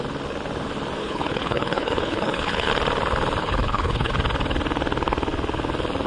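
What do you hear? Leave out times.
Police helicopter flying nearby.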